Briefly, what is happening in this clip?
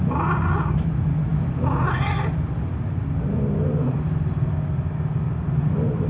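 Cats mating, the Siamese female yowling.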